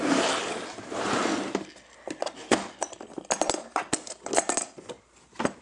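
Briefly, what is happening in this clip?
A plastic toolbox organizer being handled.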